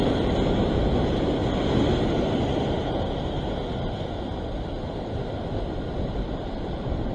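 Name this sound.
ocean surf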